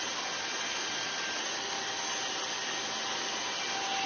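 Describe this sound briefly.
Electric hair clipper running steadily through a head shave, a continuous motor buzz with a steady high whine.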